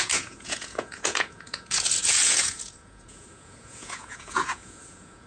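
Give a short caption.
Cardboard box and packaging being opened by hand: rustling of box flaps with tearing and crinkling of the wrapping around the display board.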